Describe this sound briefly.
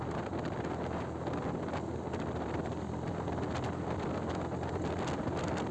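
Steady wind rush on the microphone while riding a small motorcycle at road speed, with the engine running steadily underneath.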